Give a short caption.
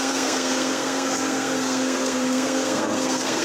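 Volvo EC750E HR high-reach demolition excavator running with a steady engine and hydraulic hum while its demolition shear tears into a brick building. Intermittent crunching and clattering of masonry.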